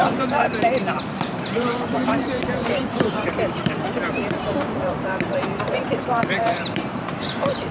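A football being touched and struck repeatedly on an outdoor grass pitch: sharp, separate thuds roughly one to two a second at uneven intervals.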